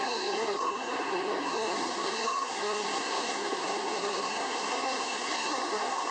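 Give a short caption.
BEMATO BMT 1300NCT NC radial drilling machine drilling a steel ring: a steady whine from the spindle drive over the hiss of the bit cutting steel under coolant, with a few faint clinks.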